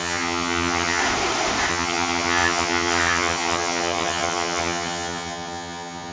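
Ocean surf: a steady rush of waves on the shore, dropping somewhat in level about five and a half seconds in.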